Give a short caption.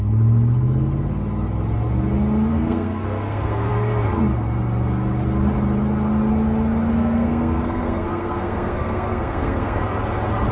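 V8 pickup truck exhaust through a Flowmaster Super 10 chambered muffler with the catalytic converters removed.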